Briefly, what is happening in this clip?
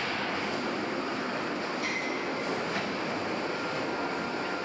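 A 2000-ton open-die forging press working a red-hot ring amid a loud, steady hiss and rumble of forge-shop machinery.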